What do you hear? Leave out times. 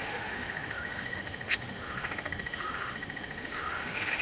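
Insects such as crickets trilling steadily in a fast pulsing rhythm.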